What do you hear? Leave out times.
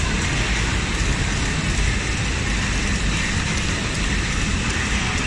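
High-speed flow-wrapping (pillow pack) packing line running: a steady, even machine noise with a deep rumble underneath.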